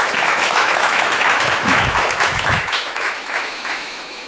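Audience applauding a speaker onto the stage. The clapping is strongest over the first three seconds, then thins and fades away near the end.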